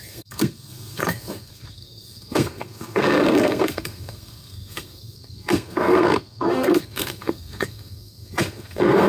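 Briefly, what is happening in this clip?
Hand harvesting at a low oil palm: a string of sharp knocks and short rustling, scraping bursts from work in the palm's crown, over a steady high drone of insects.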